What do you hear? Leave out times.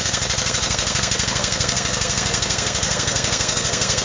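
Air-over-hydraulic shop press pump running with a loud, rapid chatter while the ram presses a bearing and retaining collar onto an axle shaft.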